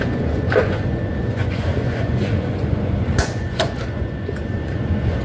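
A few sharp clicks and knocks at a pickup truck's door jamb as split PEX tubing is worked onto the metal door striker. The loudest comes about half a second in and two lighter ones follow near the middle, over a steady shop hum.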